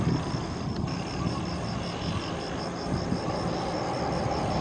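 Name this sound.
jet airliner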